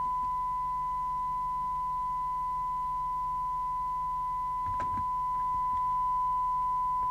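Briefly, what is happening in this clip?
Steady 1 kHz test tone from a Magpie Autoscan 5000 CB radio's receiver audio: the demodulated signal-generator tone used for a SINAD sensitivity check while the detector is re-tuned. Three faint clicks break in.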